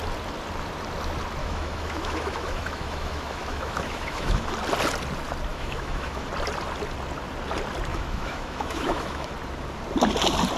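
Shallow creek water running steadily over rocks, with a couple of short sharp sounds, one about four and a half seconds in and another near the end.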